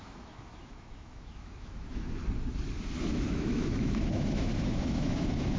Sound effects > Natural elements and explosions
CapeCoast Ghana Waves1 NK
The immense, powerful sound of strong, crashing waves on Ghana's Cape Coast, where the Gulf Of Guinea - the northernmost part of the tropical Atlantic Ocean - meets the land. Can be used to perhaps reflect a storm at sea, or the sound of the deep ocean. Recorded on a Tascam DR-05X. 16-bit PCM.
Africa, Atlantic, Beach, Current, Field-recording, Ghana, Gulf, Natural, Nature, Ocean, Power, Sea, Storm, Water, Waves, West-Africa, Wind